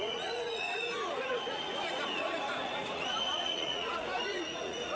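Street protest crowd: many voices shouting and talking at once. Several long, high-pitched whistles sound over the voices, three times.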